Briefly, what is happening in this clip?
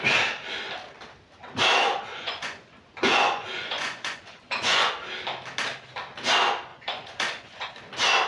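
A man breathing hard and rhythmically through a set of lying dumbbell triceps extensions.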